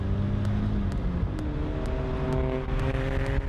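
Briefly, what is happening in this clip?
Car engine accelerating hard.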